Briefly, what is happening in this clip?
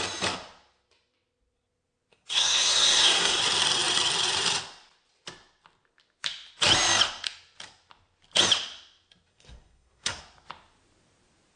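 Milwaukee M12 FUEL hammer drill boring a spade bit through a pine 2x4: four long runs of motor whine, the pitch sagging under load and recovering, with pauses between holes.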